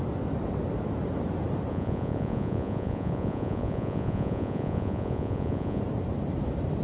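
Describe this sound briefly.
Ocean surf breaking offshore and washing over a rocky beach: a steady low rush of water with no distinct single crashes.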